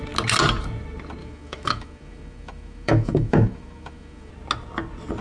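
Metal clicks and knocks of an old padlock being worked open in the hasp of a wooden chest: a few sharp clicks, the loudest in the first second, two heavier knocks a little after three seconds in, and small clicks near the end as the lid is lifted.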